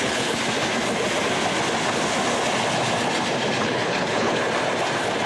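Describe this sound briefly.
Freight train of open wagons rolling past at close range: a steady, loud noise of steel wheels on rails, with the clatter of the wagons going by.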